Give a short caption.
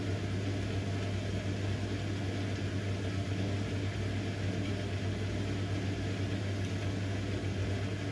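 Bosch front-loading washing machine on its wool cycle: the drum turns slowly with water sloshing over a steady low hum as it distributes the load before the final spin.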